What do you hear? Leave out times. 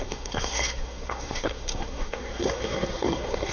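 Slurping and sipping spicy dumpling soup broth from a bowl, with chewing and sharp light clicks of a wooden spoon against the bowl.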